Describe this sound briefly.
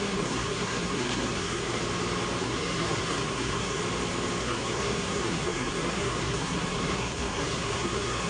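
Steady mechanical hum of a Mori Seiki NLX-2500SY CNC turning center under power, several steady tones over an even drone.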